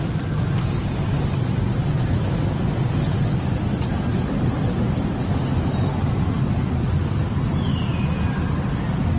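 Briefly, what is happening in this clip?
Steady low background rumble with no clear pitch, with a few faint short high chirps that fall in pitch and some faint clicks.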